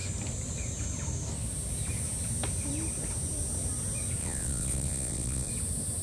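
Steady background noise with a continuous high-pitched hiss that jumps slightly higher in pitch about one and a half seconds in, and a few faint, short chirps.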